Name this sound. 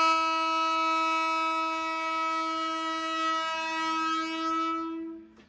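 train horn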